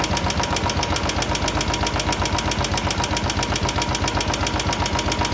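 Royal Enfield Classic's single-cylinder engine idling hot with a loud, rapid, even tik-tik tappet ticking. The hydraulic tappets have stopped working: the hot, thinned oil no longer lets them hold pressure.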